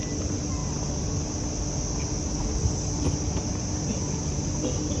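Steady high-pitched insect chirring with no breaks, over a faint low rumble.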